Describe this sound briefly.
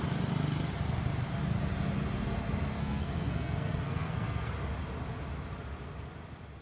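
A rail work train of flatcars carrying a track-laying crane car rolling past.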